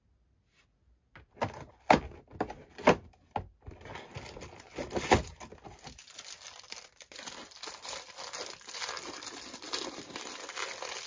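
A few sharp rips of a perforated cardboard door being torn open on a surprise box, then tissue paper crinkling and rustling steadily as a wrapped mini figure is pulled out and unwrapped. It stops abruptly at the end.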